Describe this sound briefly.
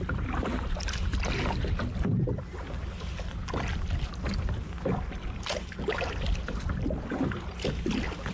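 Small waves lapping and slapping against the plastic hull of a kayak in irregular splashes, a few of them louder, over a steady rumble of wind on the microphone.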